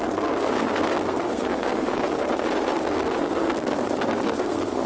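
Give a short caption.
Steady wind noise on the microphone of a camera riding on a moving motorcycle, an even rush with no distinct events.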